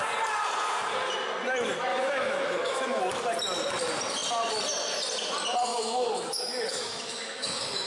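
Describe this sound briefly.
Basketball being dribbled and bounced on a gym floor during live play, with sneakers squeaking and players calling out, all echoing in a large hall.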